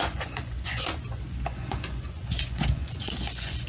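Light clicks and taps of a clear acrylic stamp block being handled and pressed onto an ink pad on a craft desk. The two sharpest clicks come about a fifth of a second in and about a second in; fainter taps follow.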